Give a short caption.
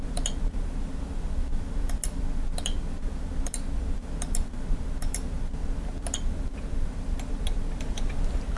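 Computer mouse buttons clicking at irregular intervals, some in quick pairs, over a faint steady low hum.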